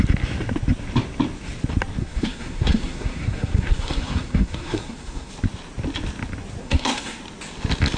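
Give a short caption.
Hands rummaging through bags, cardboard and a drawer of cables: rustling and irregular knocks and clatter of handled items, with footsteps.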